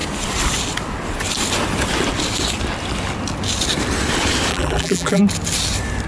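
Steady wind rumble on the microphone with the sea in the background, and light scrapes and rustles of gloved hands and clothing; a man says "okay" near the end.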